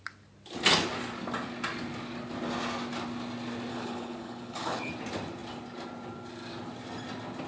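Electric garage door opener starting with a click about half a second in and raising a sectional garage door: a steady motor hum with the rollers running along the tracks. The door's springs, drums and rail have just been lubricated.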